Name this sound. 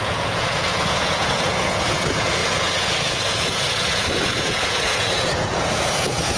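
motorcycle engine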